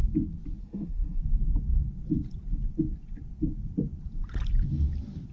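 Low rumble on a fishing boat with a string of light knocks, roughly one every half second to second, and a short hiss about four seconds in.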